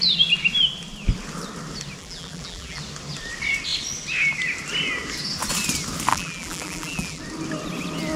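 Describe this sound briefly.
Small songbirds chirping and twittering.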